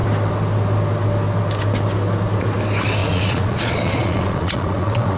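A .22 pistol being handled between shots: a few light metallic clicks and a brief scraping slide noise, with one sharper click about four and a half seconds in, over a low steady hum.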